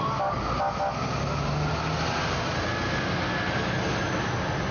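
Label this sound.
siren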